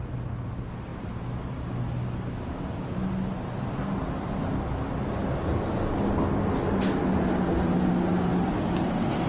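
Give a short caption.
City street traffic: a steady hum of passing vehicles.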